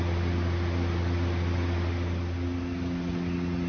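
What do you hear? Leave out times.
Cabin drone of a DHC-6-300 Twin Otter's two turboprop engines and propellers in flight.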